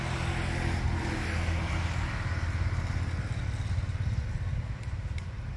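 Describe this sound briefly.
Road traffic, mostly motorbikes, passing by in several swells that rise and fall over a constant low rumble.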